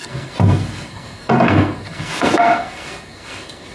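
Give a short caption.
Bandsaw running steadily while resawing a live-edge Australian blackwood slab, a steady machine sound with a few level tones.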